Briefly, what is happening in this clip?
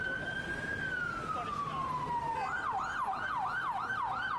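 Unmarked police car sirens passing through city traffic.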